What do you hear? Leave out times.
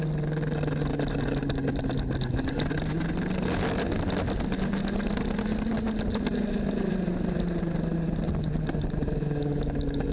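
IAME X30 Junior 125cc two-stroke kart engine at racing speed.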